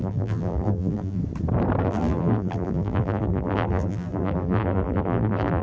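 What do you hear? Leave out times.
Wind buffeting the microphone, loud and steady, with rustling from steps through dry grass.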